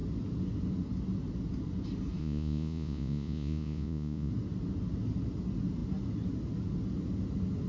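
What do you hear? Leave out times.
Steady cabin noise heard from a window seat inside a Boeing 737-500 airliner in flight: a constant low rumble of airflow and CFM56 turbofan engines, with a faint steady hum under it.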